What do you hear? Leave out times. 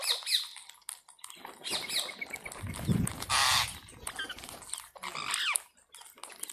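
A feeding flock of rose-ringed parakeets calling in short, shrill squawks and chirps, over a constant patter of sharp clicks from beaks pecking and cracking grain on the hard ground. A few low thumps come in between.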